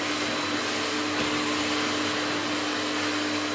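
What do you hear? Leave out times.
Red canister vacuum cleaner running steadily, a motor hum with a high whine and airflow hiss, with a few low thumps along the way.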